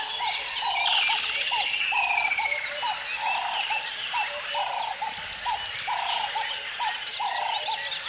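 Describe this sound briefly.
Nature ambience: frogs croaking in a steady, evenly repeating rhythm, with many birds chirping and whistling over them.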